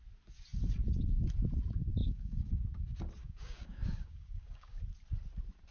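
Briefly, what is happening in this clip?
A fish landing net dipped into lake water to release a barbel: short splashing and sloshing.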